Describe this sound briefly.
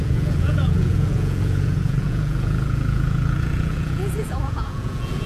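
Street traffic.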